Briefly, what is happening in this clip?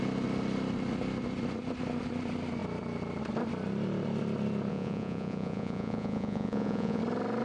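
Royal Enfield Continental GT 650's parallel-twin engine through a Diablo full exhaust, ridden at road speed with the revs rising and falling.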